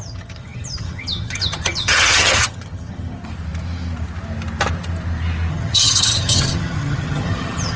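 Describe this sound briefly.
Cordless DeWalt driver whirring in three short bursts, the third weaker, as fasteners on the VW Type 3 engine's cylinder-head side are run out, with light metallic clinks of parts and tools between and a steady low hum underneath.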